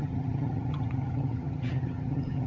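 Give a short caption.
Steady low background hum, with a couple of faint soft clicks.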